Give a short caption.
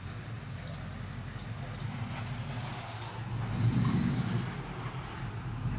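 A 1965 Ford Mustang fastback's engine running as the car pulls away at low speed.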